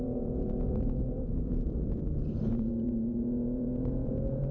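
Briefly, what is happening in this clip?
Porsche 911S air-cooled flat-six engine heard from inside the cabin under hard acceleration.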